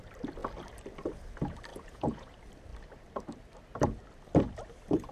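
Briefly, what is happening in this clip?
River water slapping and splashing against a fishing kayak's hull as it rides a fast, choppy current.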